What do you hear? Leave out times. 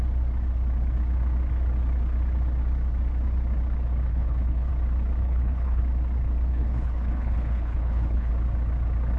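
Cessna 172's engine and propeller at low taxi power, heard inside the cabin.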